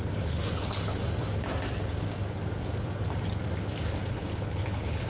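Chive-and-egg pancake batter sizzling and crackling in a small nonstick frying pan, the sizzle picking up less than half a second in, with scrapes and sharp knocks of a plastic spatula against the pan, the loudest about one and a half seconds in. A steady low hum runs underneath.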